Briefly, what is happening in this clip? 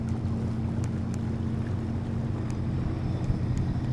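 Jet ski engine running steadily at cruising speed, a constant low drone with the rush of wind and water.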